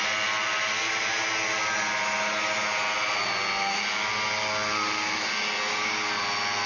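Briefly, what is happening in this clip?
Large DeWalt angle grinder with a cutting wheel cutting through the thick steel of a propane tank, its motor running steadily under load with the pitch wavering slightly as it bites.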